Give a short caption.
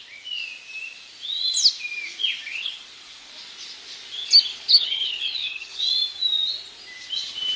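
Caged songbird singing in short bursts of quick, high chirping notes that sweep up and down, with pauses between phrases.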